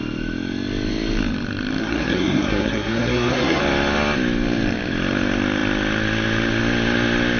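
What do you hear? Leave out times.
YX pit bike's four-stroke engine pulling away and accelerating through the gears.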